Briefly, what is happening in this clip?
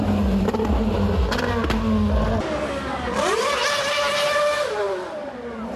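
Red Bull RB7 Formula 1 car's 2.4-litre V8 revving hard as it is driven around and spun in donuts, its pitch swinging up and down again and again, with some tyre squeal.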